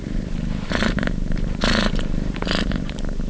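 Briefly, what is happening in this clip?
Domestic cat purring close up.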